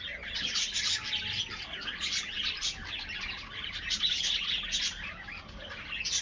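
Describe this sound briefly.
A flock of budgerigars chattering.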